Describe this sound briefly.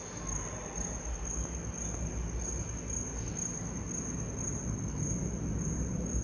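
Crickets trilling: one steady, high, unbroken trill with a low rumble underneath.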